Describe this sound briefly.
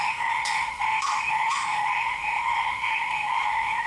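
A dense chorus of frogs croaking and trilling without a break, with scattered light taps or clicks on top.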